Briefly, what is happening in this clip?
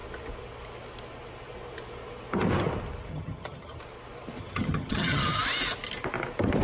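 Metal tools clicking and clanking against a steel brake pedal bracket as a bolt is worked loose with a socket wrench.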